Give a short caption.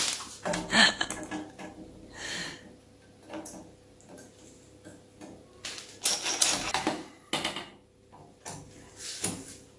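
Short bursts of a cordless Ingersoll Rand driver driving screws into the wall, among clicks and knocks from handling the metal clock bracket.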